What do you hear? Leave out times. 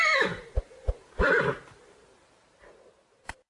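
A horse whinnying.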